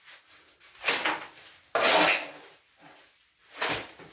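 Four short scraping knocks about a second apart, each starting sharply and fading quickly.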